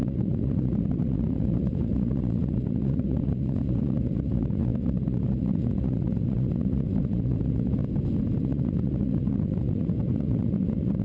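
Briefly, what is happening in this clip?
Boeing 737-800's CFM56-7B turbofan engines at takeoff thrust, heard inside the cabin during the takeoff roll: a loud, steady, deep rumble with no break.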